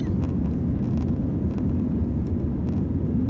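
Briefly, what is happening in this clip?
Steady low cabin noise of an airliner climbing after takeoff: engine and rushing-air noise heard from inside the passenger cabin at a window seat, even and unbroken throughout.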